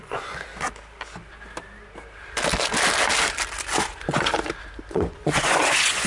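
Plastic packaging rustling and crinkling as wrapped items are handled in a car boot's side compartment. It comes in two spells, starting about two and a half seconds in, with a few sharp knocks between them.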